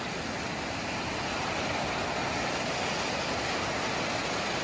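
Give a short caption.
Surf breaking and washing up a sandy beach, a steady rushing that swells and eases.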